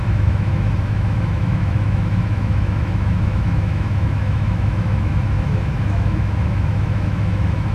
Colombarium ventilation 2
Fête des Morts
Cimetière du Père Lachaise - Paris
Ventilation, grille murale opposée